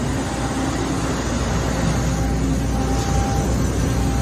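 Matsuura HPLUS-500 horizontal machining center running, with coolant spraying inside its closed enclosure: a steady hiss over a low hum, with faint steady tones.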